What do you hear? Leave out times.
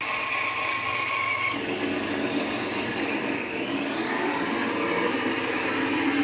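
1:14 scale RC Volvo F88 truck's electric drive running with a steady mechanical whine.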